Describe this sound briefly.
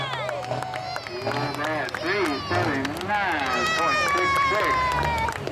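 Diesel pickup truck pulling a weight-transfer sled at full throttle.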